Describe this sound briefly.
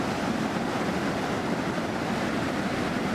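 Surf breaking and washing up over a sandy beach, a steady rushing wash with some wind on the microphone.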